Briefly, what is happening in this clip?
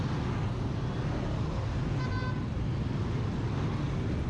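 Road traffic and wind noise heard on the move: a steady low rumble that swells and eases.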